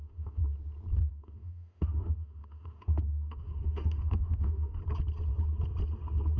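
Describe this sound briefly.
Mountain bike ridden over a rocky singletrack, heard through a camera mounted on the handlebar: a loud, constant low rumble with many small knocks and rattles as the bike jolts over rocks and roots.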